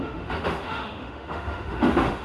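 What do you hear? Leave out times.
Electric commuter train running along the track, heard from inside the front car.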